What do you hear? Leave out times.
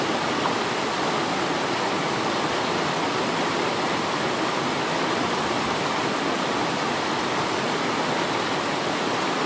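Waterfall rushing, a steady even roar of falling water that does not change.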